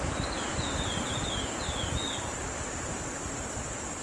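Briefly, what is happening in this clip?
A steady, high-pitched insect drone.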